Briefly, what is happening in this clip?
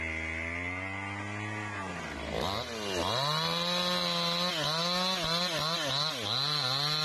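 New West 628 two-stroke chainsaw sawing through lamtoro wood.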